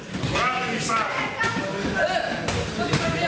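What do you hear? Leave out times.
Kickboxing strikes landing on gloves and body, about five sharp thuds, over short shouted calls from people around the ring.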